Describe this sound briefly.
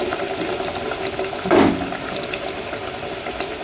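Stuffed maida-dough balls deep-frying in hot oil in a pot.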